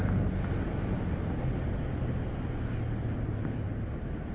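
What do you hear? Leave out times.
Motorcycle engine running under way over a steady rush of noise.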